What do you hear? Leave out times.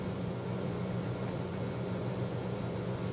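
Steady machine hum of a PECVD plasma deposition system running a plasma step.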